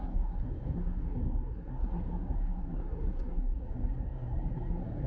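Road noise inside a moving car's cabin: a steady low rumble of tyres and engine at motorway speed on a wet road.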